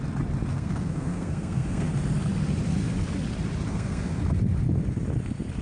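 Outdoor city street noise: wind buffeting the microphone over a steady low rumble of traffic.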